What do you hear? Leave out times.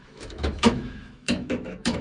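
Irregular knocks and clanks of tools and sheet metal being handled inside a furnace's blower compartment, each knock separate.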